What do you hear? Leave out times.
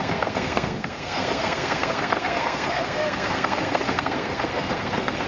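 Small horse-treadmill-powered grain separator running as sheaves are fed through it: a steady, dense mechanical clatter and rattle.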